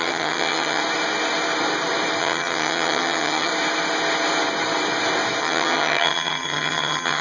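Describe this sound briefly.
CNC-converted Grizzly G4002 metal lathe running a threading cycle on a steel shoulder-bolt blank under flood coolant.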